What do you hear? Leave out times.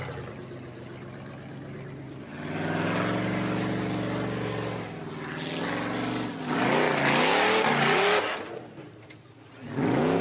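Formula offroad buggy's engine revving hard under load on a steep dirt climb, the pitch rising and falling again and again as the throttle is worked.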